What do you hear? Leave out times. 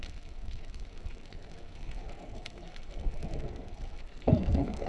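Water heard by a GoPro filming underwater: a muffled low rumble of moving water.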